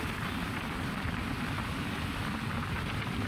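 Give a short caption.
Steady rushing wind and road noise from a moving motorcycle, with the engine running low underneath.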